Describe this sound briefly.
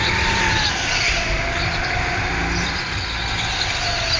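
Go-kart engine heard from on board the kart.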